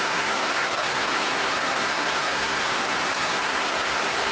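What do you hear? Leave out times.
Heavy rain falling steadily on a wet balcony floor and palm fronds.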